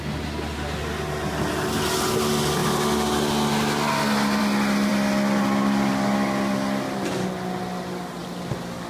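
A motorboat's engine passing at speed: it grows louder over a few seconds, peaks about halfway through, then fades with a slight drop in pitch as it goes by, with a hiss of rushing water near its loudest.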